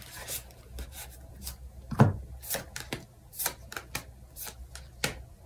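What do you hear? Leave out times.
Tarot cards being shuffled and handled: a run of irregular light snaps and taps.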